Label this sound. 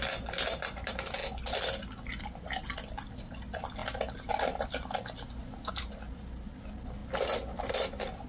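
dog chewing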